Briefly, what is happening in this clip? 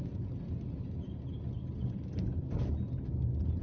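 Steady low rumble of a vehicle travelling on a wet road.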